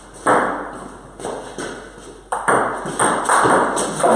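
Table tennis rally: a ping-pong ball clicking off paddles and bouncing on the table in a quick run of sharp ticks, some louder strikes among fainter bounces.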